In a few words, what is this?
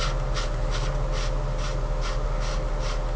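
threaded cap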